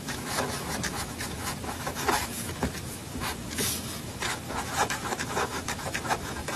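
Pen writing cursive on paper: faint scratching in many short strokes as letters are joined into words.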